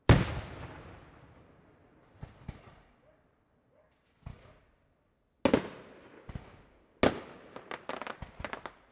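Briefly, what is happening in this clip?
Daytime aerial fireworks bursting overhead.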